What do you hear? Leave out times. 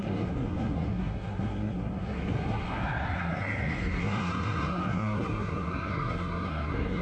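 Roller coaster train rumbling along its track, with riders screaming in long, rising-and-falling cries through much of the stretch, several of them overlapping.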